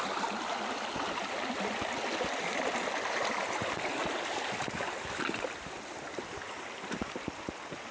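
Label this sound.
river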